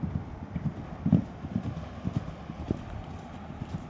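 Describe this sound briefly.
Hooves of a ten-month-old Gypsy Vanner colt trotting on grass turf.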